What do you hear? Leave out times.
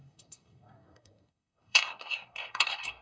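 Glass marbles rolling and rattling down a wooden wavy slope track, clicking against the curves.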